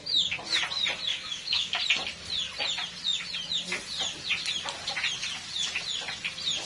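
Chicks peeping nonstop, a flock of them overlapping, each peep a short high note falling in pitch, several a second.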